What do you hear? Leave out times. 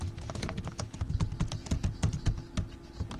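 Typing on a laptop keyboard: a run of irregular key clicks over a faint steady hum.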